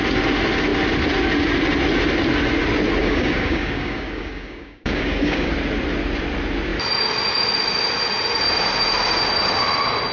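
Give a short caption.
Passenger train passing by, swelling to a peak and fading away.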